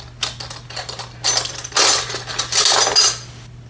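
Metal spoons and forks clinking and rattling against each other as a hand rummages through them in a small box. The rummaging comes in bursts, loudest about one and a half and three seconds in.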